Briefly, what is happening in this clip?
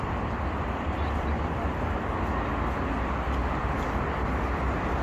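Steady outdoor city street ambience: a constant low rumble with an even hiss over it.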